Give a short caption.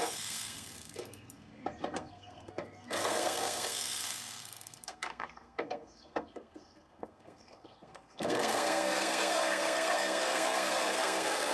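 Cordless power tool whirring in three runs.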